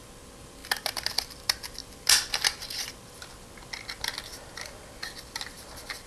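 Handheld plastic craft paper punch snapping through paper: a few small clicks and paper rustles as it is pressed, then one sharp, loud snap as it cuts, followed by faint handling of the plastic punch.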